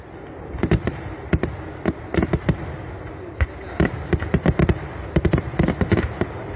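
Kerala temple fireworks (vedikkettu) going off in an irregular string of sharp bangs and cracks, spaced out at first and then a rapid, dense barrage from about four seconds in.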